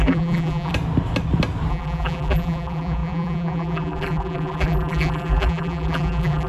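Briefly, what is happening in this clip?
Inside a city bus running at motorway speed: a steady low drone of engine and tyres, with frequent sharp clicks and rattles.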